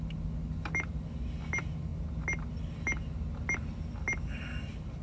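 Corvette C6 Z06 instrument-cluster chime beeping six times in an even rhythm, about one and a half beeps a second, over a low steady hum.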